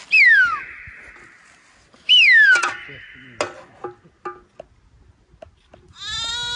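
Sheep bleating: two loud, high calls falling in pitch, then a steady bleat near the end. Between them come a few light clinks of a metal ladle in the cooking pot.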